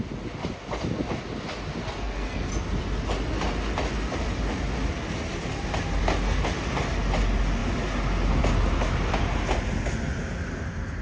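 A train passing on the line, its wheels clicking over rail joints over a deep rumble that builds to its loudest about two-thirds of the way through, then eases.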